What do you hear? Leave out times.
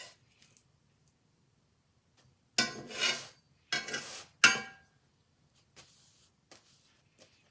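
Slotted metal spatula scraping and knocking against a cast-iron skillet, with a glass lid clinking as it is lifted, while a pita is turned in the dry pan.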